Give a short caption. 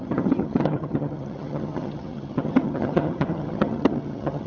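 Aerial firework shells bursting in rapid succession.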